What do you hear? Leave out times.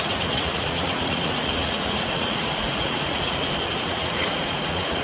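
Frogs calling in a rapid, even, rattling chorus over the steady rushing of a mountain stream.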